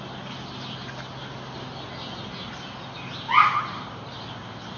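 Outdoor background with faint bird chirps over a steady low hum. About three and a half seconds in, a single short animal call rises above it.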